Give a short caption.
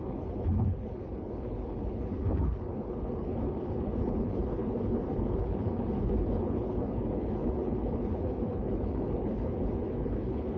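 Car cabin noise at expressway speed: a steady low rumble of engine and tyres on the road.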